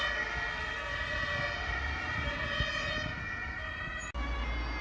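Two-tone emergency siren (Martinshorn) of ambulances driving away, with steady traffic rumble underneath. The sound cuts off abruptly about four seconds in and is followed by road traffic with a fainter siren.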